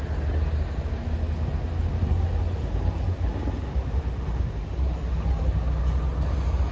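Steady low rumble of street traffic, with buses and lorries passing close by.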